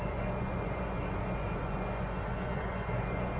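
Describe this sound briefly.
Liebherr LTM 1230-5.1 mobile crane's diesel engine running steadily while the crane hoists its counterweight.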